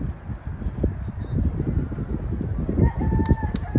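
A rooster crowing about three seconds in, one long held call that breaks briefly and carries on, over a low irregular rumble on the microphone.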